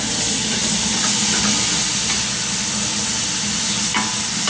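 Seasoned ground lamb sizzling as it browns in a stainless steel stockpot, stirred and broken up with a wooden spoon. A few light knocks of the spoon against the pot, the clearest two near the end.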